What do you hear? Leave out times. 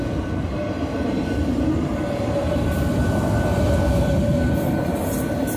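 Autorack freight cars rolling past on steel wheels: a steady rumble and clatter over the rail, with a steady high-pitched tone above it.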